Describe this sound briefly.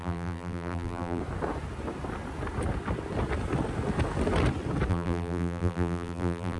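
Kymco KRV 200 scooter being ridden, its engine mixed with uneven wind and road noise on the microphone.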